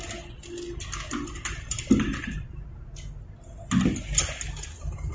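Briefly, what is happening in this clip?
Small steel bolts being threaded and handled by hand during assembly of an elliptical trainer's frame: faint, irregular metallic clicks and short scrapes.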